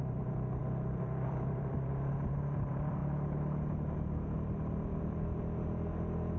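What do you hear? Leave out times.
Bajaj Dominar 400's single-cylinder engine running steadily while riding.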